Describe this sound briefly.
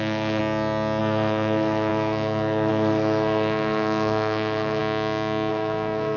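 Ship's horn sounding one long steady blast, a chord of many tones, as a ship puts out to sea.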